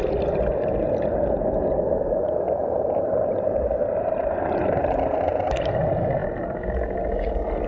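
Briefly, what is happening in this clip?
Boat engine and propeller drone heard underwater, with water rushing past the camera housing.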